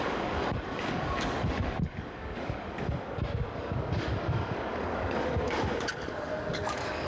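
Steady murmur of an arena crowd, then a few sharp cracks of badminton racquets striking a shuttlecock near the end as a rally gets under way.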